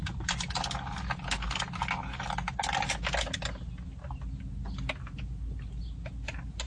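A person drinking coffee: faint scattered clicks and taps of the cup, with short noisy stretches of sipping and swallowing about half a second in and again around two and a half seconds in.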